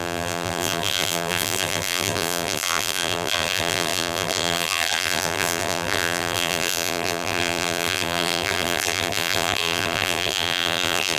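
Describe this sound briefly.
Paper and plastic packaging being handled and torn open: irregular crinkling and rustling, with a few louder sharp snaps.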